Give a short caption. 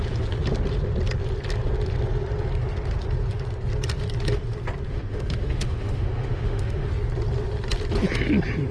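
Ride noise from an e-bike on the move.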